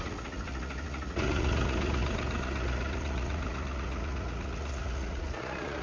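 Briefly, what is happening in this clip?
A steady outdoor hiss.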